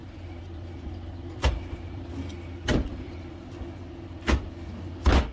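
Four sharp knocks of kitchen utensils, irregularly spaced and the loudest near the end, over a steady low hum.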